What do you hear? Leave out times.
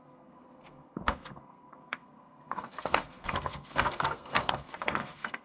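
A paper instruction sheet rustling and crackling as it is unfolded and handled, in several spells.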